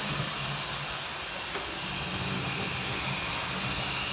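Two Bachmann 4-4-0 model steam locomotives running on track: their motors and gears give a steady low hum with a hiss over it.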